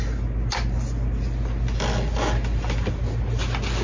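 Diana 48 side-lever spring-piston air rifle: the cocking lever is swung shut and latches with one sharp click a little under a second in. Fainter clicks and rustles follow as the rifle is handled and brought to the shoulder.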